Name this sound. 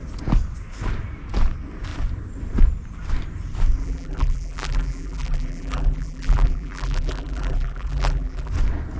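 footsteps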